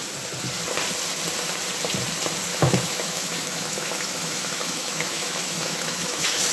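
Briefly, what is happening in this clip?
Pork frying in hot oil in a pan, a steady sizzle with occasional sharp clicks and pops.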